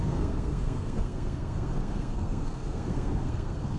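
Steady wind noise on the microphone while riding a 2018 KTM Duke 390 at road speed, with its single-cylinder engine faint beneath it.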